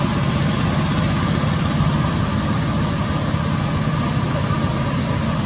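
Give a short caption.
Steady low rumble of a running engine, even in level throughout.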